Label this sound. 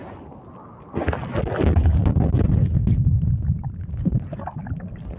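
surf water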